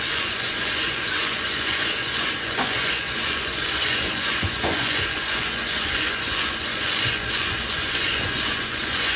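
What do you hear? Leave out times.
Hottop drum coffee roaster running steadily early in the roast: the beans, still pale, tumble and rattle with a fine continuous ticking as the agitator turns them in the drum, over the machine's steady running noise.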